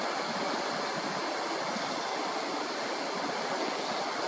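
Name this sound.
ambient noise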